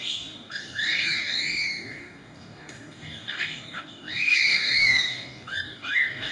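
Cockatiels chirping and squawking in bursts of short calls that rise and fall in pitch. There is a brief lull about two and a half seconds in, and the calls are busiest and loudest around the middle.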